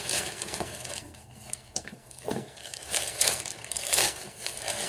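Crinkling and rustling in short, uneven bursts as something is handled and pulled out.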